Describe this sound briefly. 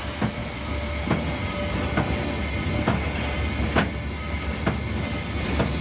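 Cab sound of Southern 4501, a 2-8-2 Mikado steam locomotive, under way.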